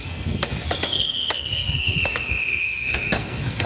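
Aerial fireworks going off in a string of sharp bangs and crackles. From about a second in, one long whistle slowly falls in pitch, and several more falling whistles start near the end.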